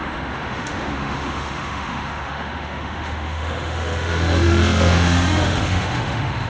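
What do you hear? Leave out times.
Road traffic on a busy street.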